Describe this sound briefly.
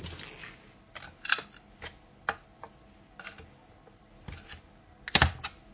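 Irregular clicks, knocks and clatter of metal tools and parts as an old Makita 1125 planer is taken apart by hand, with a few louder knocks.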